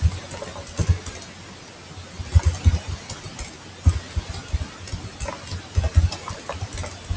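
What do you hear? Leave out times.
Typing on a computer keyboard: irregular key clicks and soft thumps.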